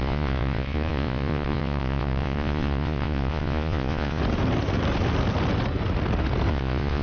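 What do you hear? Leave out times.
Heavy wind rushing over the camera microphone on a 2019 Yamaha R6 sport bike at track speed, with the inline-four engine's note faint underneath.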